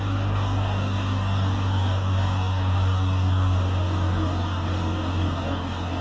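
2017 Jeep Wrangler's 3.6-litre Pentastar V6 idling steadily through a newly fitted Dynomax axle-back exhaust, heard at the tailpipe, with the low, throaty note the new system gives.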